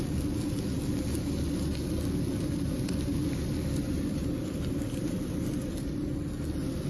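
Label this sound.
rumble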